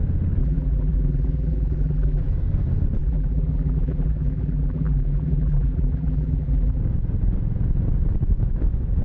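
Kawasaki Vulcan cruiser motorcycle running at highway speed, a steady low rumble of engine and exhaust mixed with heavy wind buffeting on the microphone.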